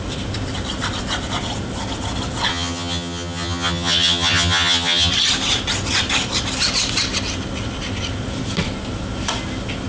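Cardstock pieces being handled and rubbed flat by hand: a run of quick, scratchy rubbing strokes through the middle, then a couple of light clicks.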